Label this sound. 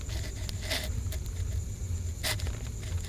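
clothes rustling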